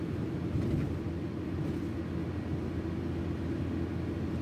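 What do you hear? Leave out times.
Scania K380 coach's DC12 06 380 hp inline-six diesel running steadily under way, its low note stepping up and down several times as engine speed changes.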